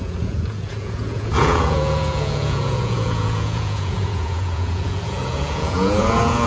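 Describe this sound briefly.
Gemballa Mirage GT's V10 engine running.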